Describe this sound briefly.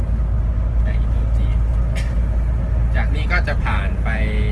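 Tour coach driving at steady highway speed, heard from inside the cabin: a continuous low drone of engine and road noise.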